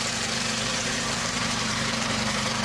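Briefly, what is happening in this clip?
Small petrol engine of a two-wheel walk-behind mower running steadily while cutting grass.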